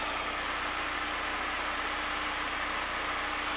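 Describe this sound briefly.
Steady drone of a Cessna 172's engine and propeller with rushing air, heard inside the cabin in flight.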